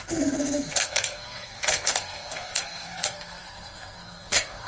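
Nerf dart blaster being primed and fired in quick succession: a string of about nine sharp plastic clicks and snaps, the loudest near the end.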